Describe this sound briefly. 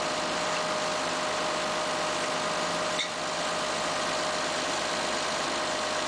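A 1986 Case 680K backhoe's diesel engine idling steadily.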